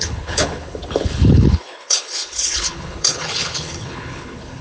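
Metal spoon clinking and scraping against a pan while poha (flattened rice) are stirred in frying oil, with scattered sharp clinks and a heavier clatter about one and a half seconds in.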